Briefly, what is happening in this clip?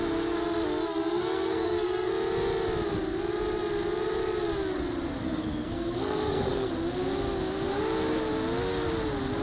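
Quadcopter's brushless motors and propellers whining as heard from the onboard camera.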